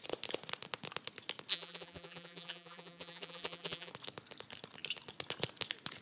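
Close-miked clicking, tapping and crackling as long acrylic nails handle a small plastic toy: many quick irregular clicks with no tone.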